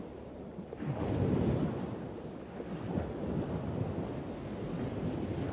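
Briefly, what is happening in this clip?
Ocean surf.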